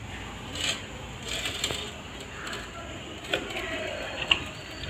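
Thick herbal oil being poured quietly from a steel pot into a jar, with a few faint ticks and clinks of the pot and its spoon.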